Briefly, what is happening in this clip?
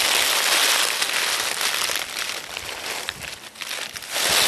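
Footsteps crunching and rustling through a thick layer of dry fallen leaves, in two long stretches.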